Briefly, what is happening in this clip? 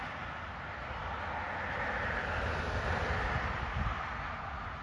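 Cars passing close by on a paved road, tyre and engine noise swelling and fading.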